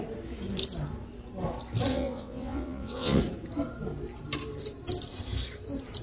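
Metal clip hangers clicking and sliding along a clothes rack, with fabric rustling as hanging linens are pushed aside one by one.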